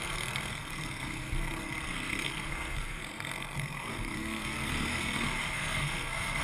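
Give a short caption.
A dirt bike's engine under race load, its pitch rising and falling again and again with the throttle, heard from the bike under heavy wind noise on the microphone.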